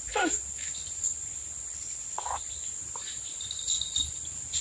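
Steady high-pitched drone of insects in the swamp forest, with a short falling human vocal sound about half a second in and a few faint brief sounds after it.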